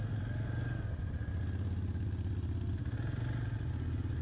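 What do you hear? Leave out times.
ATV engine running at a steady trail-riding pace, its low note shifting a little as the throttle is eased on and off.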